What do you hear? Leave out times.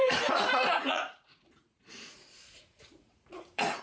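Young people's voices laughing, groaning and coughing with their mouths full as they chew food they find revolting.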